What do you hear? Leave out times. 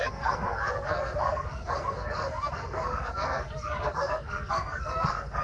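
A team of sled dogs in harness barking and yelping in an excited chorus, many voices overlapping, eager to run at a race start. A steady low rumble lies underneath.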